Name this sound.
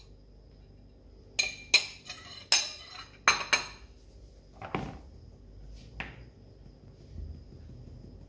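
spoon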